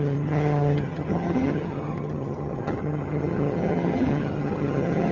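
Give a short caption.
First-generation Cummins inline-six turbo diesel pickup accelerating hard, heard from inside the cab.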